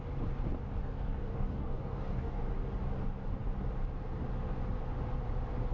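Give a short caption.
2005 Pontiac GTO's LS2 V8 running hard at track speed, with wind noise on the microphone.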